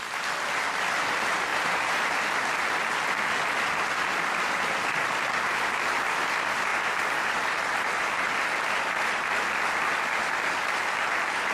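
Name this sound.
applause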